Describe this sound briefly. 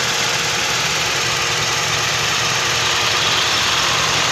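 Toyota Corolla AE101's 4A-FE twin-cam 16-valve fuel-injected inline-four idling steadily, heard close up in the open engine bay. It runs smooth and quiet: normal, with no problem.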